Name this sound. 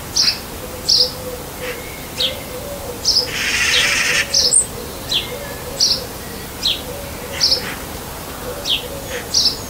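bird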